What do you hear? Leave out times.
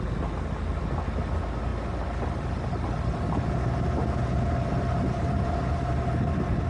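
Suzuki Grand Vitara 4x4 driving on an unpaved gravel road, with its engine running steadily under a continuous rumble of tyres and running gear, heard from the vehicle's roof.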